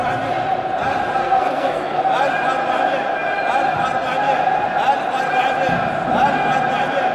Every day at 5pm, the fish merchants display their catches in a circular space in the entrance of Souq Al Jubail. This recording is walking amongst the merchants as they shouted out their prices.